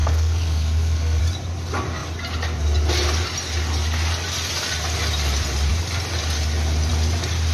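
Long-reach demolition excavator's diesel engine running steadily as its boom works at a collapsed concrete building. Sharp knocks about one and a half and two and a half seconds in are followed by a rushing clatter of falling debris.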